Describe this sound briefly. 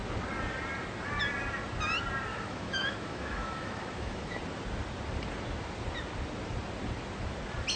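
Birds calling.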